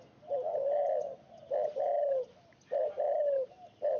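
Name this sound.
dove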